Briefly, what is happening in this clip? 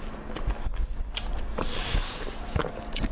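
Close-miked eating sounds: mouth clicks and lip smacks while chewing chocolate cake, with plastic gloves rustling on the cake.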